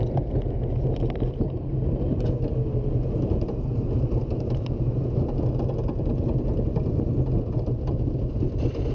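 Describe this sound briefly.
Wooden roller coaster train rolling out of the station and climbing its chain lift hill, recorded from the back seat.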